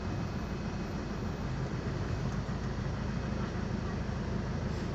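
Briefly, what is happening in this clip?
Otokar M-2000 bus's air-cooled Deutz diesel idling steadily, heard from inside the bus.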